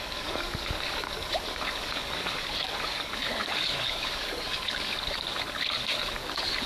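Shallow river water splashing and sloshing around wading legs and a seine net, with many small sharp splashes and drips.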